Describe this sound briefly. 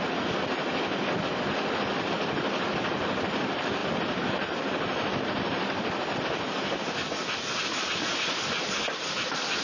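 GWR small prairie tank engine 4566 hauling its coaches, heard from a coach near the front: the steady running noise of the train on the rails.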